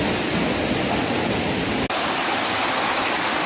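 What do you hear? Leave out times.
Steady rush of the Legvtakhevi stream's water running and falling over rocks, an even hiss with no breaks.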